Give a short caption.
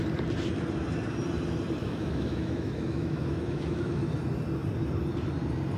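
Freight cars of a BNSF intermodal train rolling past close by, spine cars carrying truck trailers: a steady, loud rumble of steel wheels on the rails with a constant hum.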